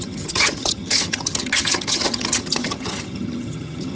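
Foil wrapper of an Upper Deck hockey card pack crinkling as it is pulled open by hand: a run of short crackles that dies down after about three seconds.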